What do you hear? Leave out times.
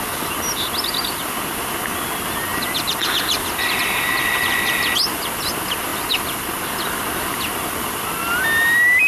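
Open-air hiss with a few high, steady whistled bird calls.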